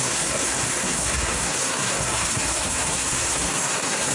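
Steady rushing of running water with an uneven low rumble underneath.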